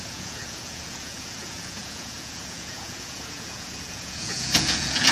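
Tow truck's engine running steadily with a low hum as it winches a Suburban up out of a creek, with two sharp sounds near the end.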